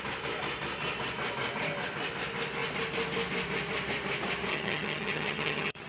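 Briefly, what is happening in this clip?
Small motor vehicle engine running close by with a fast, even pulse.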